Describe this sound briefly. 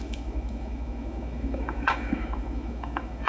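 Small metal clicks from tweezers handling brass lock pins and springs: a few faint ticks.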